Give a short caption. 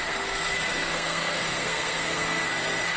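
Opened-up hot air gun running with its heating coil exposed: the small fan motor blows air over the red-hot coil, a steady rush of air with a high whine.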